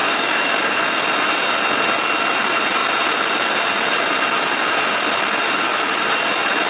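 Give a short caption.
Helicopter turbine engine and rotor running steadily, with a high, steady whine over a rushing noise.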